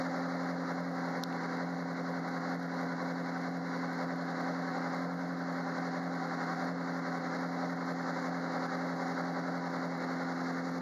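Ferrari 458 Challenge's 4.5-litre V8 idling steadily through its racing exhaust, the pitch holding level with no revs.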